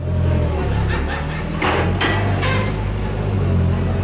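Forklift engine idling steadily, with a couple of sharp metallic knocks about two seconds in as the steel crate frame is shifted on the forks.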